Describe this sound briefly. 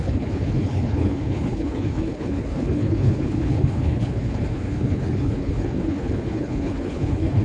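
MTR Q-Train electric multiple unit rolling past: a steady rumble of steel wheels on the track with a constant low hum.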